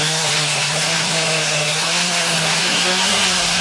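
Chainsaw running steadily at high revs, cutting into a standing hardwood tree during a plunge-cut felling.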